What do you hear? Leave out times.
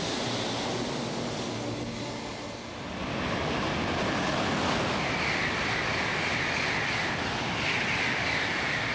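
Shinkansen bullet trains passing through a station at speed.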